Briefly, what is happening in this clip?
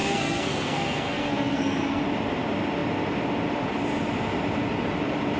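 Madrid Metro 8400-series train standing at the platform after braking to a stop, its onboard equipment giving a steady hum.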